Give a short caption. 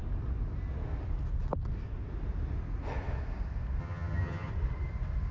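Wind buffeting the microphone of a body-worn GoPro action camera, a steady low rumble, with players' voices calling out now and then and a few sharp knocks.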